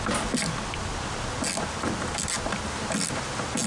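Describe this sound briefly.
A ratchet with an 8 mm socket working on the throttle body's mounting bolts.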